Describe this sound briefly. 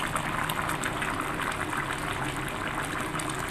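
Crabs and vegetables boiling in coconut milk in a pot: a steady, dense bubbling and popping.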